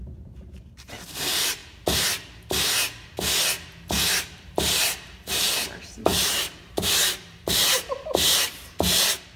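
Sandpaper wrapped around a wooden sanding block, rubbed by hand back and forth over yellow urethane foam: about fourteen quick, even, scratchy strokes, roughly one and a half a second, starting about a second in and stopping near the end.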